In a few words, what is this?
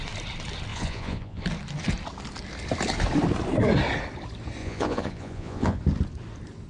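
fish splash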